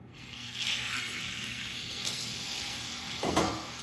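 Die-cast Hot Wheels cars rolling down an orange plastic track with a steady rattling whir, followed by two sharp knocks near the end as the cars finish.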